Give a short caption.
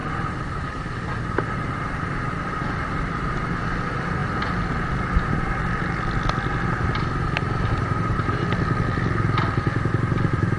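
Motorcycle engine running as the bike rides along, with a steady high whine over the rumble and a few sharp knocks scattered through.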